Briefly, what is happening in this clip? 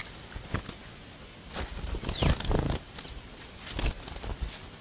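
Small trapped birds calling.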